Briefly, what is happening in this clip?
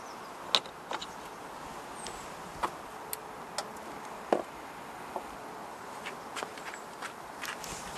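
Irregular metallic clicks and taps of a 13 mm wrench on a car battery's terminal clamp as the battery is disconnected.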